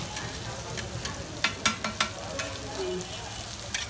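Egg frying in oil on a large flat griddle, with a steady sizzle. A metal spatula clinks and scrapes against the griddle several times, mostly around the middle and again near the end.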